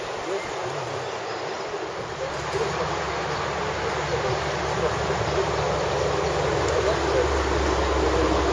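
Steady outdoor background noise: an even hiss, joined after a couple of seconds by a low rumble that slowly grows.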